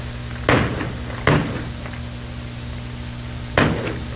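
Blasting charges going off one after another: four sharp blasts, two in quick succession early and two more near the end, each with a short echoing tail.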